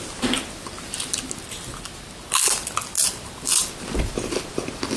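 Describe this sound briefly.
Saltine crackers being bitten into and chewed: faint, scattered crunches.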